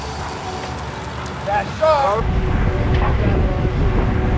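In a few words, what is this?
wind noise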